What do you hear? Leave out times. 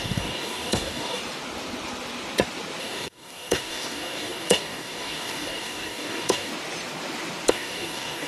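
Steel cleaver chopping fish into pieces on a wooden log block.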